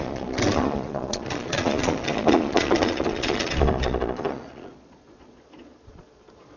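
Wheeled Hunter DAS 3000 ADAS calibration fixture being rolled slowly across the shop floor, a fast mechanical rattle from its casters and frame. The rattle stops about four and a half seconds in, when the stand comes to rest.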